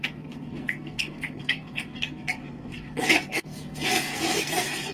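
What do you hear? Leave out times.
Someone eating from a porcelain bowl with chopsticks.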